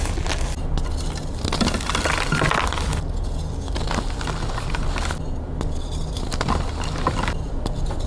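Dyed reformed gym chalk crunching and crumbling as it is squeezed and broken apart by hand. The loudest crunch comes about two and a half seconds in, followed by softer crumbling and scattered small snaps of chalk.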